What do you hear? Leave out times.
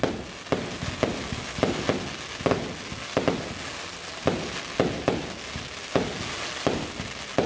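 Aerial fireworks display.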